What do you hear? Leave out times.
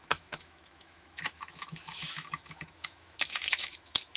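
Small screwdriver driving screws back into an Acer TravelMate P215 laptop's bottom cover: scattered sharp clicks and short runs of rapid ticking as the screws are turned and seated.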